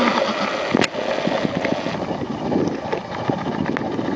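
Footsteps crunching on a gravel path, with a few sharp clicks: a pair just over half a second in and one about three and a half seconds in.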